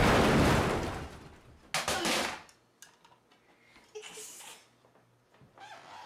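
Two loud gunshot blasts for a toy pistol being fired. The first is long and fades over about a second and a half. The second, shorter one comes about one and a half seconds in.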